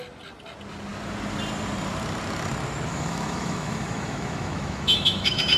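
Close roadside traffic: motor-vehicle engine and road noise rise sharply about half a second in and then hold steady. A short horn beep sounds near the end.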